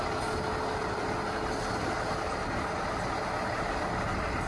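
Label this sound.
vehicle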